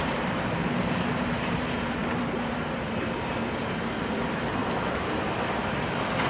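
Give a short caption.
Excavator diesel engines running steadily across a demolition site.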